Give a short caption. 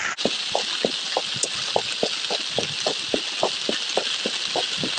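Heavy rain.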